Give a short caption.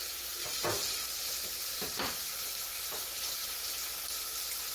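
Chopped onions and shallots sizzling steadily while they sauté in an Instant Pot.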